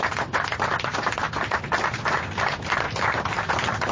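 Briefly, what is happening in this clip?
A small group of people applauding, many quick overlapping hand claps.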